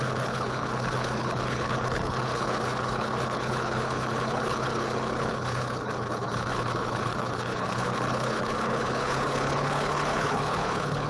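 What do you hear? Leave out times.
KTM 1050 Adventure's V-twin engine running steadily under way, with a constant rush of wind noise over it; the engine note shifts slightly in pitch a couple of times.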